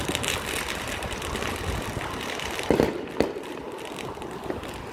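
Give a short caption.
Fireworks going off at a distance.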